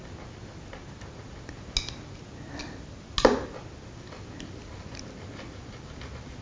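Hardness-test pick tapping and clicking against the back of a phone: faint scattered ticks, a sharp click about two seconds in and a louder one about three and a half seconds in.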